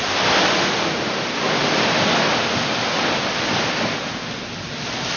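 Masses of thin white plastic bags rustling and swishing as a dancer crawls and pushes through them, making a rushing noise that swells and fades every couple of seconds.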